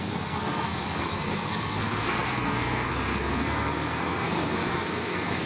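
Heavy trucks driving by on a road: a steady low engine rumble with tyre and road noise, swelling slightly around the middle, then cutting off abruptly.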